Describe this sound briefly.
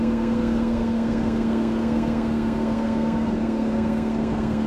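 Boat motor running at a steady speed with water rushing along the hull.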